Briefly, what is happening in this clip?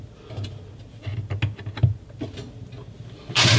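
Light clicks and taps of a screw being handled and set on the driver bit.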